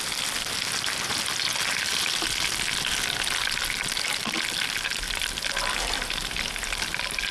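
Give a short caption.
Breaded crappie fillets sizzling and crackling in hot vegetable oil in a frying pan, with sharp clicks of a fork against the pan as they are lifted out.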